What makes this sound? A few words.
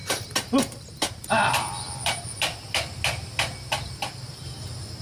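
clicking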